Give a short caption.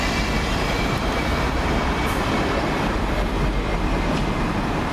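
Alexander Dennis Enviro400 MMC double-decker bus passing close and pulling away, its engine rumble and tyre noise over steady street traffic.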